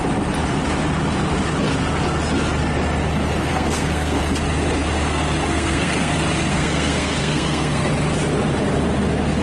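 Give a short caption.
Passenger train coaches rolling past at low speed as the train departs: a steady rumble of wheels on rail with clicks over the rail joints and a brief wheel squeal.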